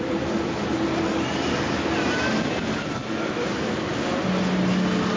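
Tour boat under way: a steady rumble of its engine and the rush of water passing the hull, with faint short tones drifting in and out.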